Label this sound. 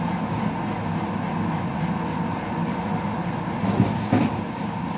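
hum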